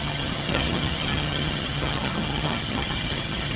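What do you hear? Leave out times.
Steam-hauled train rolling slowly past close by, a passenger coach and a small tank locomotive, with a steady low rumble.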